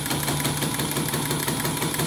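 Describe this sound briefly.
CNY embroidery machine, covers off, stitching out a design.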